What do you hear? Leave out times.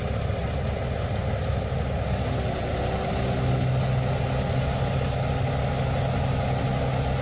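Scania 94 P260 crane truck's diesel engine running to drive the Fassi F380 knuckle-boom crane's hydraulics while a boat hangs from the boom.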